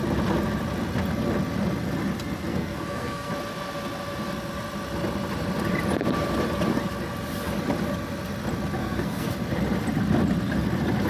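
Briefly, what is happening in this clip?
Engine and road noise inside a car's cabin as it drives slowly over a dusty dirt road.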